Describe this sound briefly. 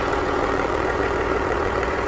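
Dongfeng Cummins 6BTA5.9-C180 turbocharged inline-six diesel engine running steadily.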